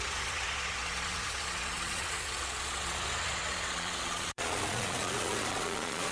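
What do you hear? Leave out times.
Tractor diesel engine running steadily under heavy load as it drags a disc harrow through ploughed soil.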